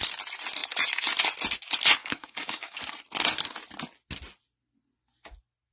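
Wrapper of a 2022 Panini Prizm football card pack being torn open and crinkled by hand, a dense crackling for about four and a half seconds that stops, with one small tick near the end.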